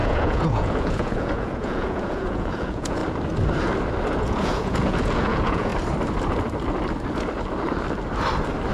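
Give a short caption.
Mountain bike descending fast on a dirt trail: wind rushing over the camera's microphone and tyres rolling over the ground, with frequent knocks and rattles from the bike over bumps.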